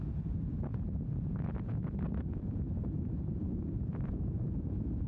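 Wind buffeting a smartphone microphone, a steady loud rumble, with a cluster of short crackles about one and a half seconds in and another brief one a little later.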